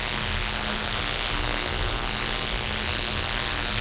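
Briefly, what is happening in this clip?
Steady electrical buzzing hum with hiss, unchanging throughout.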